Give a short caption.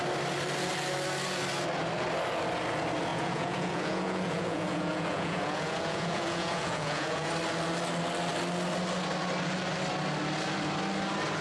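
Several dirt-track tuner-class race cars running together at speed, a steady din of overlapping engine notes.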